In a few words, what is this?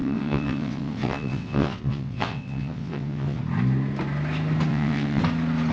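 snowmobile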